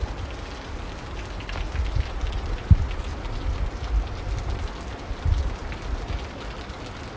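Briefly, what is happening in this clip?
Heavy rain falling and splashing onto standing water: a steady, even hiss of drops.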